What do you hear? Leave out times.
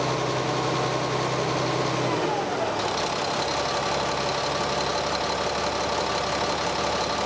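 Caterpillar 3126B six-cylinder diesel idling steadily, running strong after its injection actuation pressure control valve was replaced.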